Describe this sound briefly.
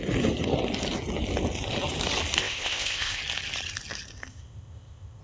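Overcharged lithium battery in thermal runaway.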